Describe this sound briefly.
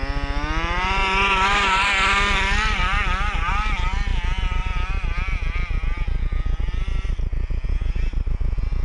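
The 27cc two-stroke gas engine of a large-scale FG RC truck being driven hard, its pitch wavering up and down constantly.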